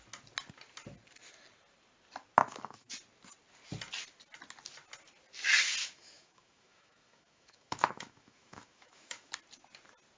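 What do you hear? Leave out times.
Scattered light taps and clicks of hands working a homemade cardboard game model, cardboard and plastic pieces knocking on a cardboard board.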